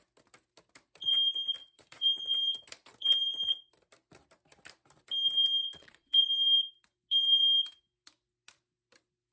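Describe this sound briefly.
First Alert SC9120B smoke and carbon monoxide alarm going off in smoke mode, set off by test smoke. It sounds loud, high-pitched beeps in repeating groups of three with a short pause between groups: the temporal-three pattern that signals smoke.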